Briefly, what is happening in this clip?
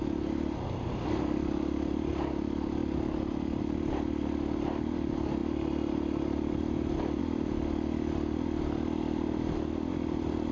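Honda XLR 250 single-cylinder four-stroke enduro motorcycle engine running steadily under way.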